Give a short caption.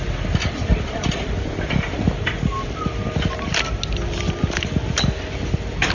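Handling noise from a hand-held phone carried while walking: clothing rubbing and brushing against the microphone.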